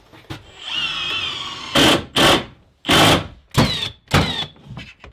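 Power drill driving screws into wooden ceiling boards. The motor whines steadily for about a second, then runs in a string of short bursts, several with a rising whine as it spins up.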